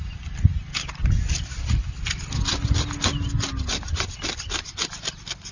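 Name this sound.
fish scaling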